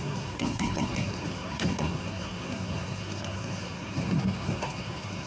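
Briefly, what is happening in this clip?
Metal spoon clicking and scraping against the rim and sides of a steel cooking pot while spreading boiled rice as the top layer of biryani.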